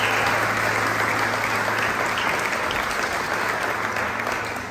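Audience applauding, the clapping slowly thinning out near the end.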